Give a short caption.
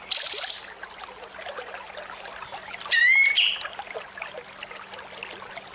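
Kapas tembak (olive-winged bulbul) singing.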